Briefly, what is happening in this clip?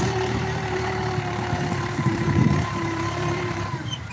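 Mahindra 475 DI diesel tractor engine running steadily under load as it pulls a tillage implement across a field.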